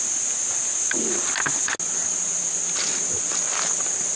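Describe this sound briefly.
Steady high-pitched chorus of crickets.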